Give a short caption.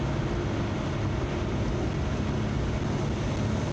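Steady road and engine drone inside a car's cabin at motorway speed, with tyre rumble and a faint steady engine tone.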